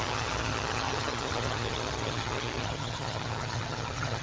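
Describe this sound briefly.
Pondless waterfall's water running and splashing steadily down a rocky stream bed.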